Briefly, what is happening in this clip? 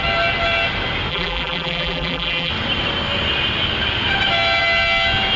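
Vehicle horns honking in heavy road traffic.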